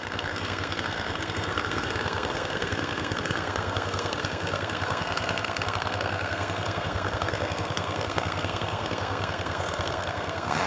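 Two-stroke chainsaw engine running steadily, with a brief change in pitch near the end.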